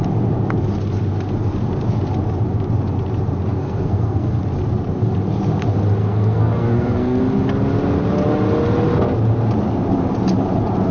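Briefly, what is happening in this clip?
Mercedes GLA 45 AMG's turbocharged four-cylinder engine heard from inside the cabin under way, a steady drone with a couple of brief rises in pitch.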